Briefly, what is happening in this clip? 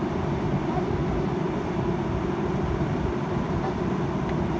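JCB backhoe loader's diesel engine running steadily while the machine works, with a few faint clicks over it.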